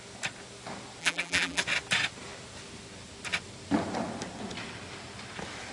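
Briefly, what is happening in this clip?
Short sharp clicks and clinks in quick clusters.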